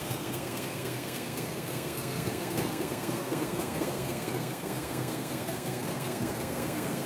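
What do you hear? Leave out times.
H0-scale Märklin model train running on the track.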